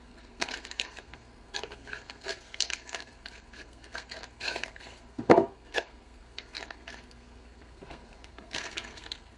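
Crinkly foil accessory pouch from a toy capsule being handled and squeezed: irregular crackling rustles, with one louder thump about five seconds in.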